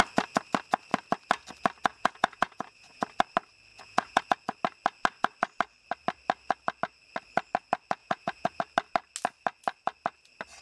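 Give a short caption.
A broad cleaver chopping on a round wooden chopping board.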